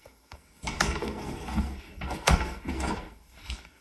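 A hinged door being pushed shut and fumbled with at its metal hasp latch: a series of knocks, clicks and rattles, the loudest knock about two and a half seconds in.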